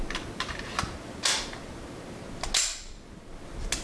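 Metallic clicks and clacks of a SIG Sauer P226 pistol being handled: its magazine worked into the grip and the action operated. A few light clicks, then two sharp clacks about one and a half seconds in and near three seconds, and one more click near the end.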